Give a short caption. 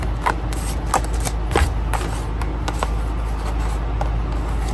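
Tarot cards being handled.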